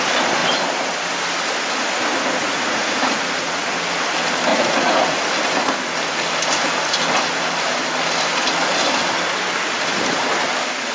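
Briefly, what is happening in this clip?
Caterpillar 345C L long-reach excavator's diesel engine running under load while its demolition jaws crush the concrete top of a silo. Repeated sharp cracks and a steady rattle of breaking, falling concrete run throughout.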